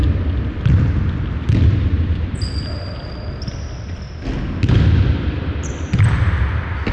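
A basketball bouncing on a hardwood court, about six knocks at uneven intervals, each echoing in the large hall. Two high, drawn-out squeaks, likely sneakers on the wooden floor, come about two and a half and five and a half seconds in.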